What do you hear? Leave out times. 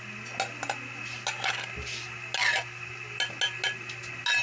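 A metal spoon scraping and clinking against a metal bowl and wok as boiled mung beans are emptied into simmering broth.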